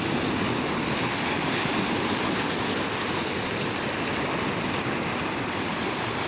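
Sea waves washing in over a sloping concrete shore and rocks: a steady rush of surf.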